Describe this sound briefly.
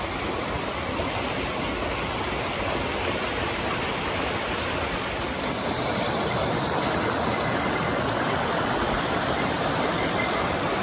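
Mountain creek running over rocks between snow banks.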